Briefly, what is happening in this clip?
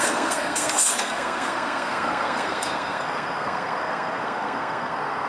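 Flexity Outlook streetcar running on the rails.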